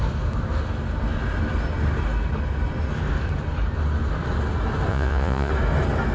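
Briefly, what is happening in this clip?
Freight train's boxcars and autorack cars rolling past close by: a steady rumble and rattle of steel wheels on the rails.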